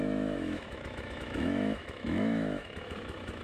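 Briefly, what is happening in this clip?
Husqvarna TX300i two-stroke fuel-injected dirt bike engine revving up and down as the throttle is opened and closed over and over.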